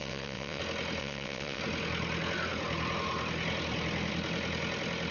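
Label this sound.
backhoe loader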